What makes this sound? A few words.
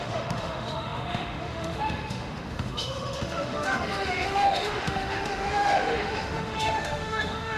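football players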